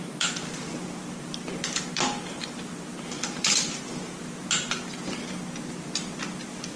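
Torque wrench clicking as LS rocker arm bolts are tightened to 22 ft-lb: five or six sharp single clicks at irregular gaps of about a second, one of them doubled.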